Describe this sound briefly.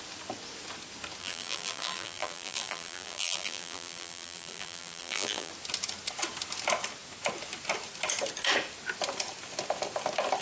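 Scattered clicks, taps and light clatter of hand tools and metal engine parts as the lower intake plenum is unbolted and worked loose.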